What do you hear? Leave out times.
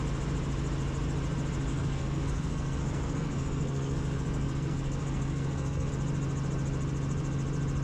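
Helicopter running steadily in flight: a loud, constant engine and rotor drone with a strong low hum.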